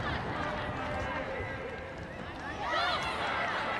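Pitch-side sound at a rugby lineout: women players shouting calls about three seconds in, over steady crowd and stadium ambience.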